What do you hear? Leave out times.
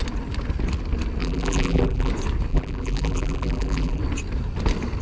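Mountain bike riding down a dirt trail: a steady low wind rumble on the microphone, tyre noise and a frequent rattle of clicks and knocks from the bike over the ground.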